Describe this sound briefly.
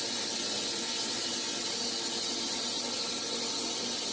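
A squared timber being handled and shifted on the steel bed of a Wood-Mizer LT15 band sawmill.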